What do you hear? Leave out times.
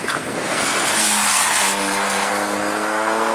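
Rally car engines at full throttle through tight bends, the pitch repeatedly climbing as they rev and dropping at gear changes and lifts, as several cars pass one after another. Tyres squeal in the corners.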